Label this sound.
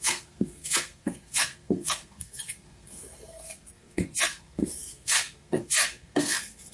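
putty knife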